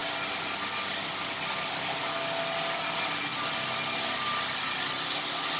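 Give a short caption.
Lägler Hummel drum sander running and sanding rift red oak flooring: a loud, steady whir and hiss of abrasive on wood.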